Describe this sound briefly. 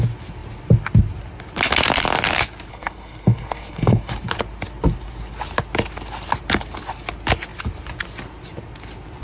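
A tarot deck being shuffled by hand.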